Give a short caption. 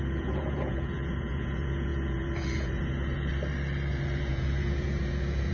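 Volvo EC55C mini excavator's diesel engine running steadily as the arm and bucket work and the upper structure slews round.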